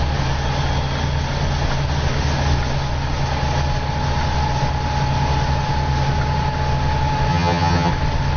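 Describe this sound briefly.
Vossloh G 1206 diesel-hydraulic locomotive running under way, heard from its cab: a steady low engine drone with a whine that climbs slowly in pitch.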